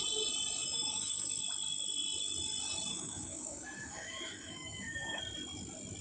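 Outdoor insect chorus: a steady, high-pitched shrill drone that swells about one and a half seconds in and then eases off. A faint short call is heard about halfway through.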